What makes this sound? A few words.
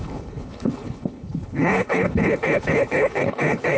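duck call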